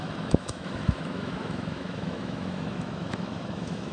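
Small engines of several children's mini go-karts buzzing steadily as they lap the track. Two brief low thumps come about half a second and a second in.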